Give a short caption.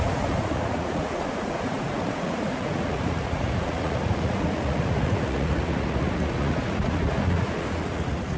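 Steady wash of ocean surf breaking on a beach.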